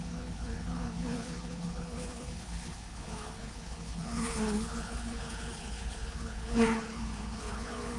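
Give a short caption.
Bees of a swarm buzzing faintly as they fly past, each buzz rising and falling in pitch as it comes and goes, over a low rumble.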